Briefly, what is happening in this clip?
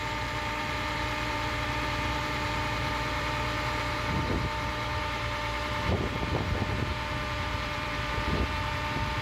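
Putzmeister truck-mounted concrete boom pump running, its truck engine driving the hydraulics with a steady hum that carries a few held tones.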